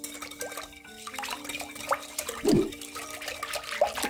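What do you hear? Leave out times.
Metal wire whisk beating sugar-water and oil in a glass bowl to dissolve the sugar.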